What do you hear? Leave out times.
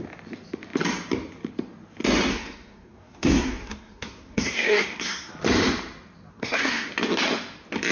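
Cowboy boots stomping on and grinding model toy trains: repeated thuds of the heel and sole with the cracking and crunching of plastic bodies breaking apart. It comes in bursts of quick impacts, with long stretches of steady crunching where the boot grinds the pieces.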